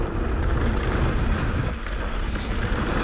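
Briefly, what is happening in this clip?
Wind buffeting the microphone of a mountain bike rider's camera on a fast descent, over the rumble of tyres on a rough dirt and rock trail and the rattle of the bike.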